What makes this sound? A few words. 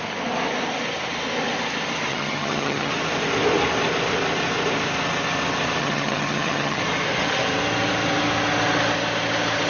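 car engine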